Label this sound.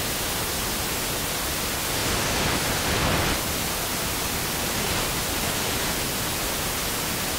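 static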